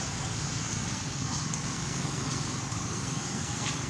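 Steady outdoor background noise: a low rumble under an even hiss, with a few faint clicks.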